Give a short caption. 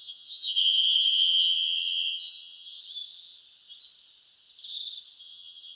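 Birdsong ambience: many short, high chirps.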